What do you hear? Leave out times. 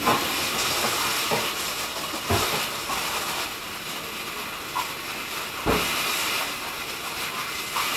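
Food frying in oil in a glass-lidded pan on a gas stove.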